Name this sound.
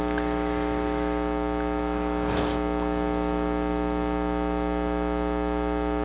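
mains hum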